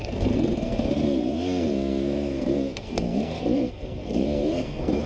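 Dirt bike engine revving hard, its pitch dropping and climbing again several times as the throttle is rolled off and back on through the turns.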